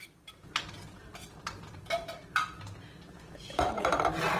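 A tin can and a utensil clinking and scraping against a metal cooking pot as condensed cream soup is emptied into it. Scattered single taps give way near the end to a louder run of quick knocks and scraping.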